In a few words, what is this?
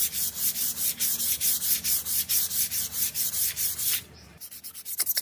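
sanding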